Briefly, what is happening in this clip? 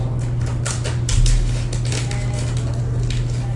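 2020 Topps Tier One baseball cards being handled and slid across one another, giving scattered soft ticks and scrapes over a steady low hum.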